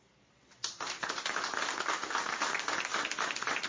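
A small group of people applauding, the clapping starting suddenly about a second in.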